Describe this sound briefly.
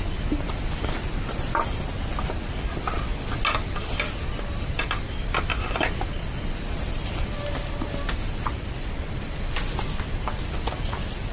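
A steady, high-pitched insect chorus drones without a break.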